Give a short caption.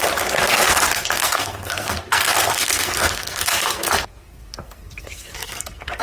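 Plastic meal-kit packaging crinkling and liquid pouring from a pouch into an enamel pot, in loud irregular bursts. Later a steady low hum sets in under faint stirring.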